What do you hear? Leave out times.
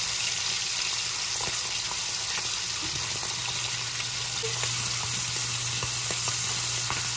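Strips of beef bacon sizzling and crackling in their rendered fat in a nonstick sauté pan over medium-high heat.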